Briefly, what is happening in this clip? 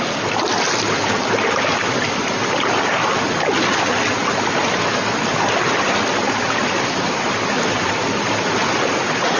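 Creek water flowing steadily, with a few short sharp splashing sounds in the first part.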